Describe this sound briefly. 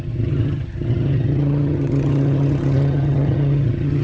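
Kymco Maxxer quad's engine running under a rider's changing throttle on a bumpy dirt trail, its note rising and falling and easing off several times, with rattling and scraping from the machine over the ruts.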